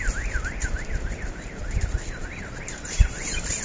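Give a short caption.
Dry twigs and brush crackling and rustling as someone pushes through dense shrubs and picks plants.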